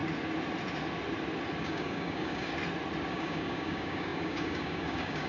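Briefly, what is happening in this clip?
Steady mechanical hum of a Multipro MIG-MAG 250NF G-KR inverter welder and its external wire feeder, which is pushing welding wire through the torch up to the tip.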